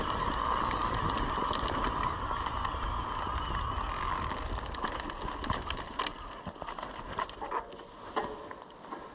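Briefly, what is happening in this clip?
Mountain bike riding a narrow gravel singletrack: tyres crunching and the bike rattling over stones, with a steady mid-pitched whine.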